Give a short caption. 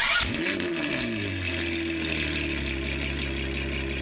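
Ferrari 812 N-Largo's 6.5-litre V12 through a Novitec exhaust.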